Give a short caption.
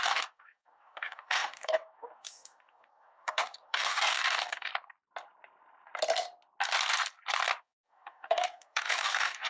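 Ice cubes clinking and clattering as they are taken by hand from a tub of ice and dropped one by one into a tall bottle of milky coffee mixture. Dozens of sharp clinks come in irregular clusters with short pauses between them.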